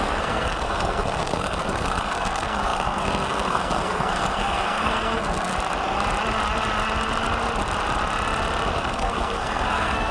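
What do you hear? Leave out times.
Racing go-kart engine at full race pace, heard from onboard.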